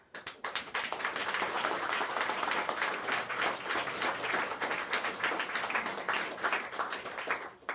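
Audience applauding: a few scattered claps that build within about a second into steady, full applause, which dies away near the end.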